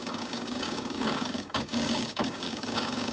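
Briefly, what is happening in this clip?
A few clunks.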